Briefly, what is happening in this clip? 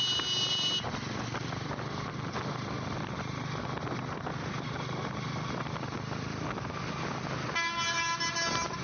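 Motorcycle riding along a highway: steady engine hum mixed with wind and road noise.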